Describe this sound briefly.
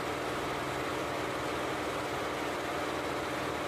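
Richpeace 20-head flat embroidery machine running at 1200 RPM, all heads stitching together in one steady, even mechanical running sound that does not let up.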